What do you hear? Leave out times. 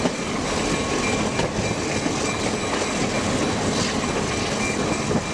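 Freight train rolling along the track, heard from aboard close beside a line of covered hopper cars: steady rumble and clatter of steel wheels on the rails.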